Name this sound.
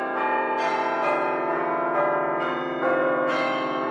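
bell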